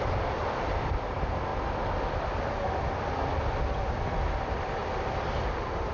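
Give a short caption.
Heavy crawler bulldozer working: the diesel engine runs steadily under the clatter of its steel tracks, with wavering squeal-like tones above.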